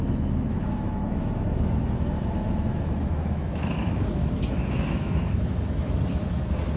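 Bus engine and air compressor running steadily, heard from inside the lower deck of a double-decker bus, with a short sharp sound a little past the middle.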